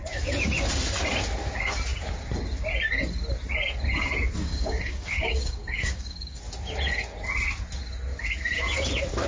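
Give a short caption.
Newly hatched common pheasant chicks peeping: many short, high chirps, repeated on and off. A few knocks and rustles in the wood shavings come in between.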